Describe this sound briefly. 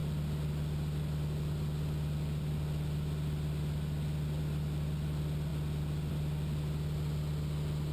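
Cessna 150's four-cylinder Continental O-200 engine and two-blade propeller droning steadily in cruise flight, heard loud from inside the small cockpit with a deep, even hum that doesn't change.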